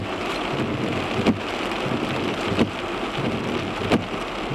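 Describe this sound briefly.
Heavy rain mixed with small hail drumming on a car's roof and windscreen, heard from inside the car: a dense, steady patter broken by frequent sharp, irregular hits of stones.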